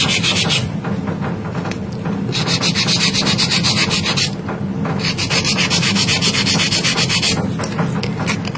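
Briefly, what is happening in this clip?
Hand nail file rubbing back and forth over a cured acrylgel (polygel) nail, shaping its side walls straight.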